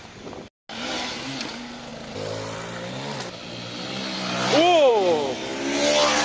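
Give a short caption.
Small motorcycle engine revving up and dropping back several times as it accelerates.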